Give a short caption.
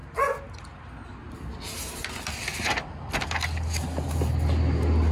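Binder pages being handled and turned: a few sharp clicks and a stretch of paper rustling.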